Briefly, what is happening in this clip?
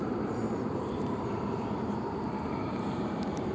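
Steady low outdoor rumble.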